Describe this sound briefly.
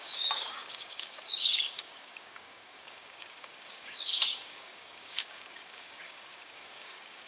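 A steady high-pitched insect drone.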